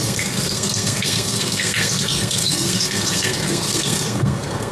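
Kitchen tap running into a stainless steel sink while hands are rinsed under the stream, with small splashes. There is a knock about four and a half seconds in, and then the water stops.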